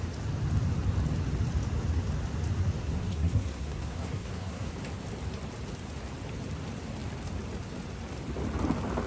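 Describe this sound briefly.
Heavy thunderstorm downpour hissing steadily on the yard and patio.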